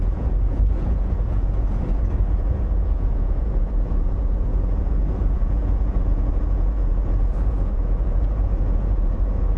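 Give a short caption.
Steady, loud low drone inside a semi-truck's cab as it cruises at highway speed: engine and road noise together, with a faint steady hum riding on top.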